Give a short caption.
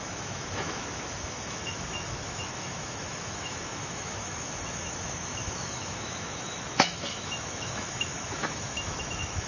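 Steady high-pitched chorus of insects.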